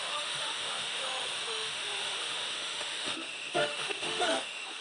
A clip of me turning on my radio and scrubbing through the frequencies. Includes button presses, turning the radio on and off, and setting up the tuner.